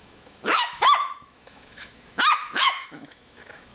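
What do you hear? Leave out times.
A small puppy barking in play.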